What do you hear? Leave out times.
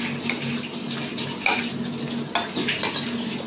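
A metal spoon and fork clinking and scraping on a child's bowls, in scattered sharp clinks.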